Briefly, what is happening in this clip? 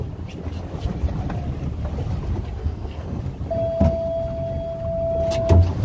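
Fishing boat under way on the open sea: the steady low run of its outboard motors and rushing water, broken by sharp knocks of rods and gear on the deck.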